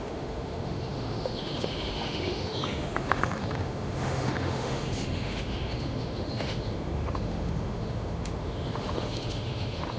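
Wild boar rooting and stepping on the forest floor, scattered rustles and clicks, over steady low background noise. Songbirds chirp throughout, with a rapid trill about one and a half seconds in.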